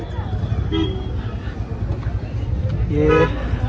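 Vehicle horns sounding briefly over a steady low rumble of idling and passing traffic: a short toot about a second in and a louder, steady-pitched honk near the end.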